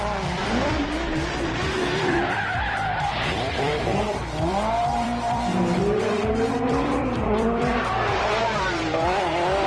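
Group B rally car engines revving up and down in repeated rising and falling sweeps, with tyre squeal.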